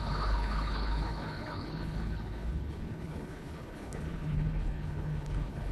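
Road traffic: a low engine hum from motor vehicles, with the hiss of a passing vehicle fading away over the first two seconds and the engine sound swelling again about halfway through.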